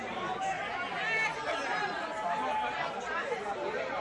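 Crowd chatter: many people talking at once, a steady babble of overlapping voices in a busy hall.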